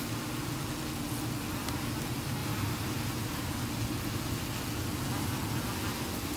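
Steady low rumble of road traffic, with a low hum running under it.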